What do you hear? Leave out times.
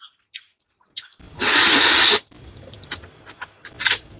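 Close-miked eating sounds: small wet mouth clicks and chewing.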